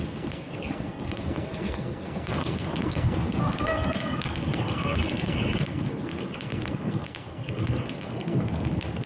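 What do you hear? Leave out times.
Wood campfire burning, crackling with many sharp pops over a steady low rushing of the flames.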